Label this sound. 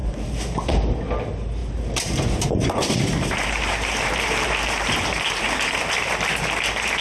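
bowling pins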